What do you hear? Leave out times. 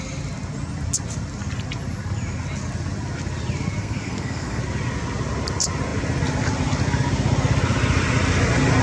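A motor vehicle's engine passing close by.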